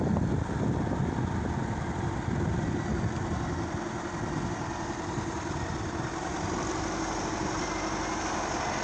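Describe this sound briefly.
Diesel engines of a Caterpillar 950 wheel loader and a Volvo wheeled excavator running as the machines dig and move dirt.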